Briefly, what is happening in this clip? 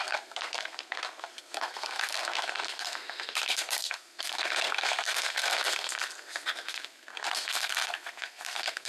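Clear plastic packaging bag crinkling and rustling in irregular bursts with sharp crackles, as hands handle it and pick at the plastic tag fastener pinning it to a cardboard hang tag.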